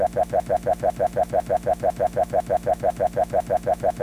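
A short spoken syllable, 'fap', cut and looped into a fast, perfectly even stutter of about six or seven repeats a second.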